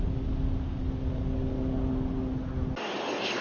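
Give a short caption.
Jet noise from the Northrop Grumman X-47B's turbofan engine.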